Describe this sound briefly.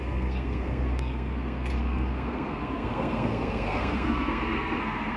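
Street traffic: cars driving along a city street.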